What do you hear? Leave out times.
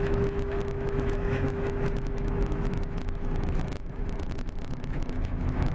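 Steady low rumble of a moving road vehicle.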